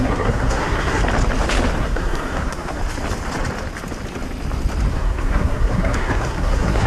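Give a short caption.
Mountain bike riding a dirt flow trail: wind buffeting the microphone over the rolling noise of the tyres, with the bike knocking and rattling over bumps.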